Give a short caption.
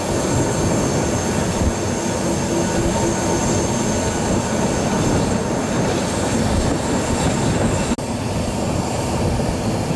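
Diesel-hauled passenger train running, heard from an open coach window: steady rumble of the wheels on the rails mixed with wind.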